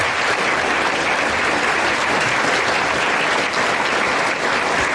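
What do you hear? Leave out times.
Large audience applauding steadily: many hands clapping in a dense, even wash of sound.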